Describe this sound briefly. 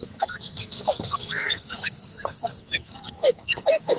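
Grey francolins giving soft, rapid clucking and chirping calls, many short notes close together.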